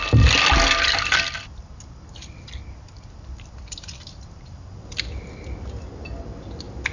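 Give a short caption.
Hands kneading and washing fresh butter in a bowl of ice water.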